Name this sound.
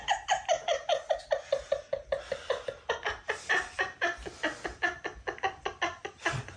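laughter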